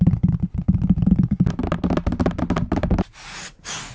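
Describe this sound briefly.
A quick run of close-miked ASMR triggers on a string of different objects. It starts with rapid fingernail tapping on a pink hardcover box or book, moves on to scratching and rubbing on a tan board, and ends with a plastic gummy pouch crinkling.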